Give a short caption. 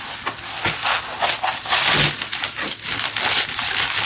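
Clear plastic bags of a diamond painting kit crinkling and rustling as they are handled, irregular and fairly soft, with a few sharper crackles.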